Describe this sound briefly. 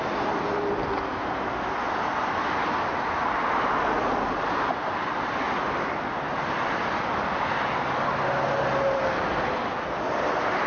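Steady traffic on a dual carriageway: cars and diesel lorries passing, their tyre and engine noise swelling and fading as each one goes by.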